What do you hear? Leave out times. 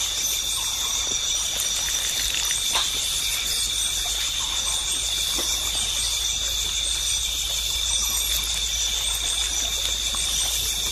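Night ambience of insects trilling steadily at a high pitch.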